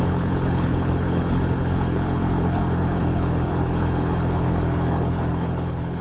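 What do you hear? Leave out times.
Large three-bladed wind turbine running close by: a steady low mechanical hum over the rush of wind on the microphone.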